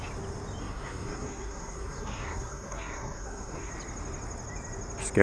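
Insects trilling steadily in the background, one high-pitched pulsing trill, with a few spoken words near the end.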